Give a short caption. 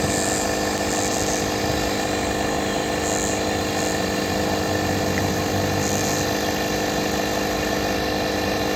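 Steady mechanical hum of a running motor, holding several even tones with a low rumble beneath, unchanging throughout.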